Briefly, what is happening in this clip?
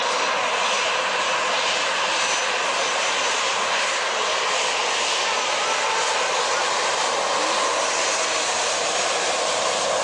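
Airbus A320-214's CFM56 turbofan engines running at taxi power as the airliner taxis past.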